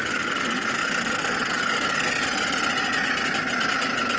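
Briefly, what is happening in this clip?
Small live-steam garden-railway locomotive working hard as it pushes a wedge snowplow through deep snow: a steady, high-pitched steam hiss with a fast rattle of exhaust beats running through it.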